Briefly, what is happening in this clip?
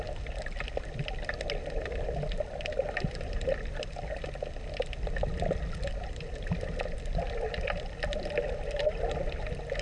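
Muffled water noise heard with the camera underwater: a steady swishing and trickling.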